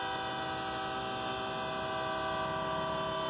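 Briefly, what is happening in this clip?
Diesel locomotive air horn sounding a chord in two long blasts, one short and one more long, the long-long-short-long pattern blown for a grade crossing. Between the first two blasts the lead locomotives' diesel engines rumble as they pass.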